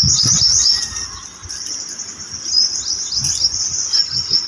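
Continuous high-pitched chirping from small wild creatures, a rapid run of short falling chirps repeating many times a second. A few low thumps sound in the first second.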